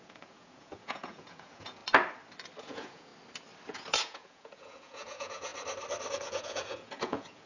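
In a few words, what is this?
metal file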